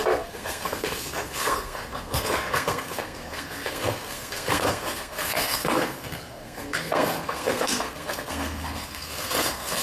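Unboxing handling noise: irregular rustles and knocks as a plastic TV stand base and cardboard packing are handled and set down on a tile floor.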